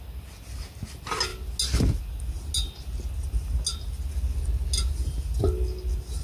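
Light metallic clicks and clinks, about seven in all, the loudest a duller knock about one and a half seconds in and two with a brief ring: a spanner and brass fittings being handled and set against the nickel-plated tank of a petrol pressure lamp during reassembly.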